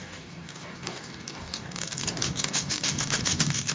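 Fried peanuts sprinkled onto a bowl of instant noodles, a rapid patter of small clicks that starts about halfway through and grows denser.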